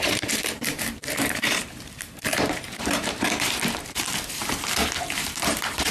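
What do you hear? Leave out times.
Brown paper parcel wrapping being crinkled, rustled and torn open by hand, in repeated bursts with crisp crackles, and a few dull knocks of the package against the table.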